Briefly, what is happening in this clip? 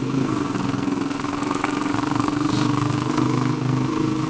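Royal Enfield Classic 500's air-cooled single-cylinder engine running steadily under way, heard from the rider's seat.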